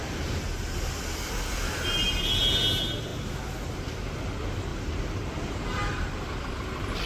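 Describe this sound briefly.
Street traffic: a steady rumble of vehicles with a few short horn toots.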